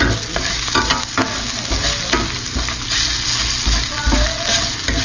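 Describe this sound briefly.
Chopped garlic sizzling in oil in a stainless steel frying pan, with a spatula clicking and scraping against the pan as it is stirred.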